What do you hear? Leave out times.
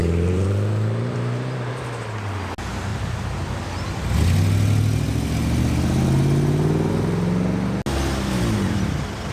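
Several street cars pulling away one after another.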